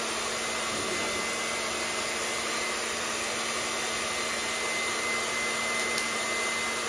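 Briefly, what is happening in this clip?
Handheld hair dryer blowing steadily while drying a dog's coat, a constant rush of air with a faint high whine.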